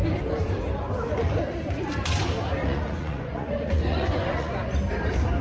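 Indistinct voices of players talking on a gym court, with one sharp smack of a ball hitting the wooden floor a little over two seconds in.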